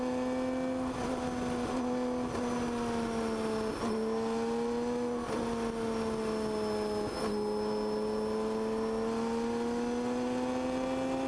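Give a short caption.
BMW K 1600 GT's inline six-cylinder engine running under way at fairly steady revs, its pitch rising and falling gently, heard from a microphone under the seat.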